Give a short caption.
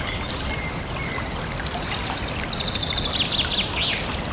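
Small forest stream running and trickling over snags close by, a steady rush of water. Small birds chirp now and then over it.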